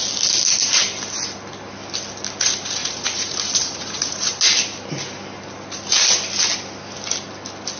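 Dry, papery onion skin crackling and rustling as it is peeled off an onion with a small paring knife, in short irregular bursts.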